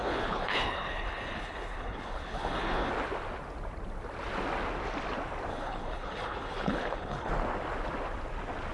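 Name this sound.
ambient noise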